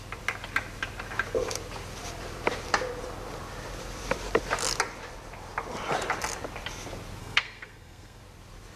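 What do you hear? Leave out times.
Hand wrench and socket working the connecting-rod nuts of a 1.6-litre AKL engine from underneath: irregular sharp metallic clicks and knocks of the tool on the nuts, starting and stopping as the nuts are broken loose one by one.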